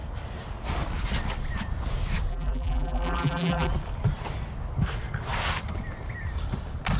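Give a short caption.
Hands scuffing and rustling in loose soil and handling an empty plastic nursery pot, in irregular bursts.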